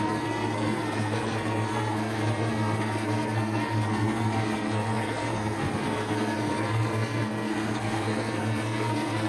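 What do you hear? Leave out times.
Steady drone of textile-mill machinery, a long row of yarn-winding machines running.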